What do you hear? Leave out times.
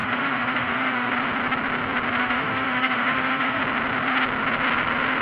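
Mazda MX-5 race car running at racing speed, heard from inside the cockpit: the four-cylinder engine under load blended with a steady wash of wind and road noise.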